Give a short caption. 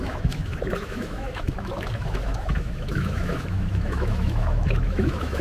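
Kayak paddling on a canal: water trickling and splashing off the paddle blades, with small clicks and knocks against a low background rumble.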